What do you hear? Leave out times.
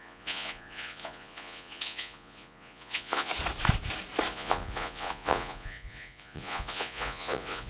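Hand tools at work on tile, cement and wood: irregular scraping and rubbing with many short knocks and clicks. A few short, high chirps come through now and then.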